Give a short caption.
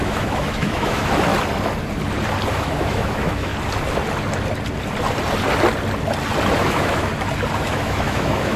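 Outdoor ambience on the water: wind buffeting the microphone and the wash of waves, with a low, steady hum underneath.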